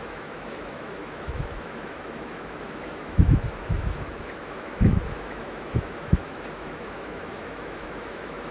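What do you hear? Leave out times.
Several short, dull low thumps from a person eating at a table, over a steady background hiss.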